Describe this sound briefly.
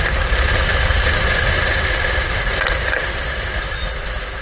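Steady road and wind noise from a motorcycle being ridden along a street, picked up by a camera mounted on the bike.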